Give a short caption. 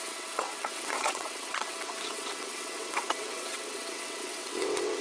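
Cardboard and paper packaging being handled on a tabletop: a handful of sharp taps and knocks as boxes and cards are picked up and set down.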